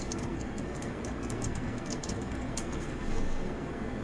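Typing on a computer keyboard: irregular key clicks as a search term is entered, with a louder, duller knock a little after three seconds in.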